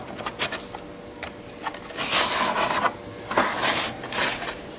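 A plastic model building shell being handled and slid on its plywood base: a few light clicks, then two rubbing scrapes of about a second each.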